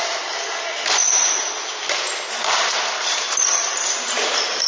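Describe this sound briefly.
Handball play in a large sports hall: the ball thudding on the floor and into hands as it is bounced and passed, and sports shoes squeaking briefly on the court several times, over the reverberant hum of the hall.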